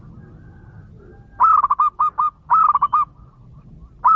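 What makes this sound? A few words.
dove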